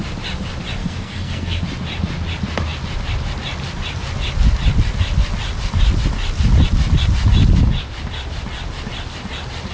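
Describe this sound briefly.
Double-action hand pump, set to its double chamber, worked in repeated strokes to push air through a hose into an inflatable ring.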